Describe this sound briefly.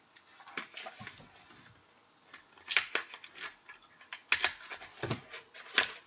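Football trading cards and their pack wrappers being handled: irregular rustling, flicking and sharp clicks, with one louder snap late on.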